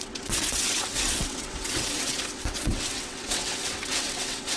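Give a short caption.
A sealed cardboard jersey box being handled and turned over in the hands: cardboard rustling, scraping and small taps.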